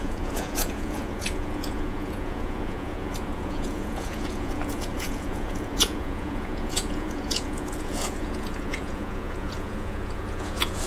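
Close-miked chewing and biting: a person eating sauce-soaked seafood-boil food, with scattered wet mouth clicks and smacks. A steady low hum runs underneath.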